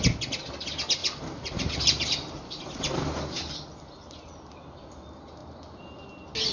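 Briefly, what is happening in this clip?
Eurasian siskins and common redpolls flitting on and off a hand, in short bursts of fast whirring wingbeats.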